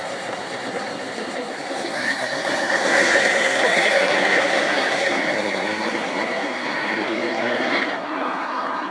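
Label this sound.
car exhaust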